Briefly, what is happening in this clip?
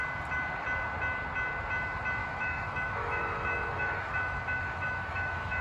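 Railroad crossing bell ringing steadily while an approaching passenger train sounds its horn.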